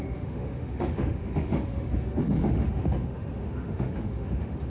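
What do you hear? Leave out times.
Kintetsu electric train running, heard from inside the car: a steady low rumble with the wheels clicking over rail joints.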